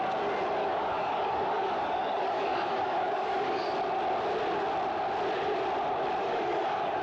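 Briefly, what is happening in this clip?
Large indoor crowd of spectators at a boxing match: many voices shouting at once, a steady, unbroken din.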